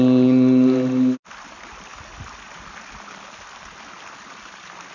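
A reciter's voice holding the last syllable of a Quran verse as one long steady note, cut off abruptly about one and a half seconds in. After it comes a faint, steady rush of flowing stream water.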